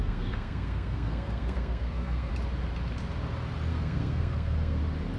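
Steady rumble of road traffic, with a few faint clicks, cutting off abruptly at the end.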